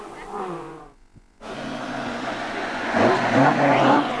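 Rally car engine running hard, fading away, then cut off by a brief dropout about a second in. After it, another rally car comes up on a gravel forest stage, its engine revving higher over a steady hiss of tyres on gravel.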